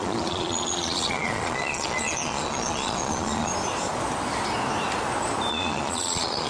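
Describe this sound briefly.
Small songbirds chirping and calling, with short high notes scattered throughout, over steady outdoor background noise.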